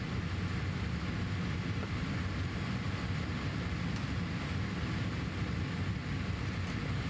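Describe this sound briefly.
Steady jet airliner cabin noise while the aircraft taxis in to the terminal: an even rushing hiss over a deep rumble.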